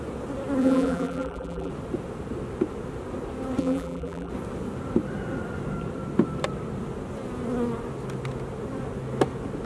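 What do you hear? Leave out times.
Honey bees buzzing close around an open hive, the hum of single bees swelling and fading as they fly past. A few sharp clicks come in between as wooden frames and the hive tool knock together while the frames are pushed into place.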